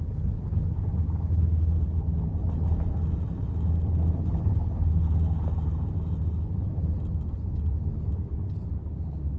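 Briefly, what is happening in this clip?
Car engine and tyre noise heard from inside the cabin while driving slowly on a narrow paved road.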